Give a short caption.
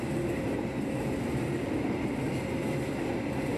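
Passenger train carriages rumbling past a level crossing while the automatic crossing alarm sounds a repeating tone.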